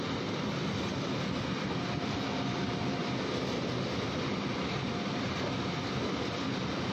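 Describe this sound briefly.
Long freight train hauled by electric locomotives rolling past, with a steady rumble of wagons on the rails.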